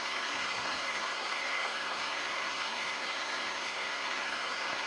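Milling machine spindle running steadily with a high, even whine while it spins an edge finder against a steel shaft to locate its edge.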